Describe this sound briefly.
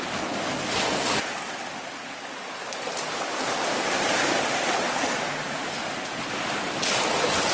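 Small sea waves breaking and washing over a rocky, pebbly shore.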